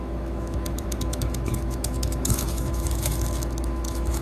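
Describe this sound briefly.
Keys of an Apple Magic Keyboard being pressed by a finger.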